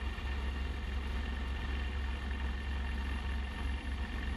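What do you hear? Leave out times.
Motorcycle riding at a steady cruising speed, its engine running evenly under a heavy low rumble of wind and road noise.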